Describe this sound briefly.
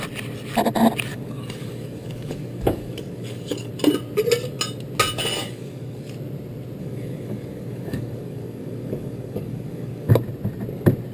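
Glass mason jars being handled and swapped under the still's spout: scattered clinks and knocks.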